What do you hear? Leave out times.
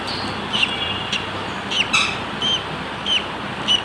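Budgerigar chirping.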